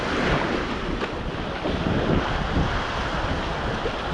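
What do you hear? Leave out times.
Sea waves breaking and washing on a beach, a steady surf wash that swells louder every so often. Wind buffets the microphone with gusty rumbling.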